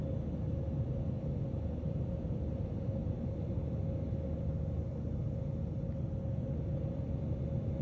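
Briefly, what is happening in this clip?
Steady low rumble of a jet airliner's engines and rushing air heard inside the passenger cabin during the climb after takeoff, with a steady hum running through it.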